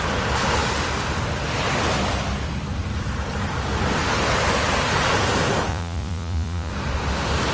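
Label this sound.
ocean waves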